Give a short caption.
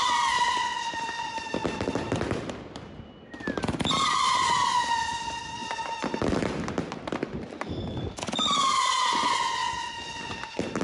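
Kingsmen 'Renaissance' 108-shot fireworks cake firing: a quick run of bangs and crackles.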